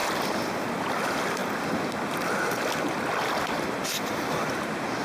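Steady rush of a fast-flowing river, with a few short clicks and knocks, the loudest about three and a half seconds in.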